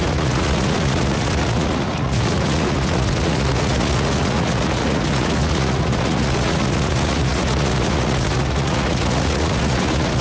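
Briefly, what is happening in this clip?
Rapid-fire fireworks barrage, the bursts coming so fast that they merge into one continuous, heavy rumble that overloads the recording.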